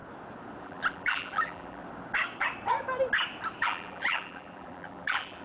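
Puppies yipping in a string of short, high calls from about a second in, over a steady background hum.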